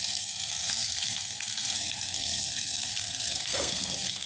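Besan-coated potato patties (aloo tikki) deep-frying in hot oil in a kadhai: a steady sizzle and bubbling with fine crackles as the patties brown.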